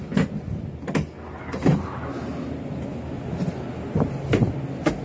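A steady low machinery hum, crossed by five sharp knocks and rubbing as a handheld phone jostles against a hoodie.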